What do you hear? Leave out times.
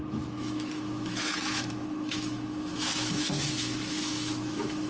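Plastic packaging crinkling and rustling in bursts as a cling-wrapped tray of chicken drumsticks and a plastic bag are handled at an open refrigerator.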